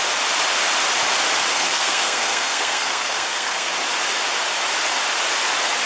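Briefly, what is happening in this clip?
Surf breaking and churning over the rocks of a small rocky cove below, a steady rushing noise with only slight swells.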